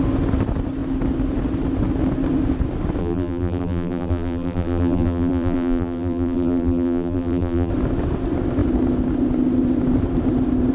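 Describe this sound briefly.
Honda Gold Wing touring motorcycle cruising at a steady speed. Its engine hum runs steadily under heavy wind and road noise.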